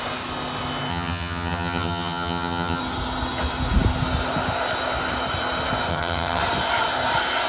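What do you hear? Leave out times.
Electric heat gun running steadily, its fan blowing hot air over black plastic wheel-arch trim with a steady hum.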